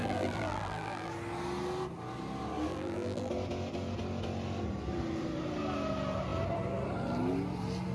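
Several truck engines revving hard at once, their pitches rising and falling over one another, over a steady noisy hiss.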